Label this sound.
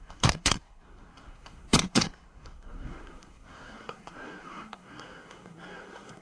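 airsoft gun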